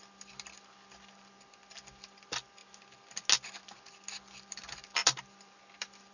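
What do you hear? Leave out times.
Hand leatherwork: scattered small clicks and metallic clinks of saddle needles and small tongs, with thread drawn through the stitched leather edge, over a faint steady hum.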